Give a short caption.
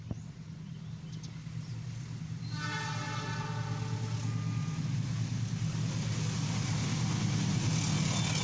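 Argo Bromo Anggrek long-distance express approaching and passing at speed. The diesel locomotive's engine drone grows.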